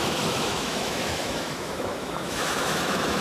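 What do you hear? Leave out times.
Small surf breaking and washing up the beach, with wind on the microphone.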